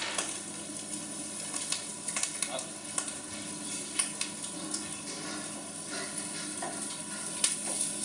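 A piece of raw razor clam searing in oil on a hot flat steel griddle plate: a steady sizzle peppered with small crackles and pops, growing louder near the end as the clam browns.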